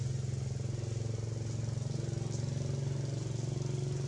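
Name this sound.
engine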